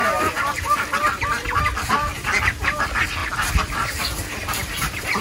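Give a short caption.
Young ducks calling over and over in short calls, with a few dull knocks from the wire-mesh door of their shelter being worked.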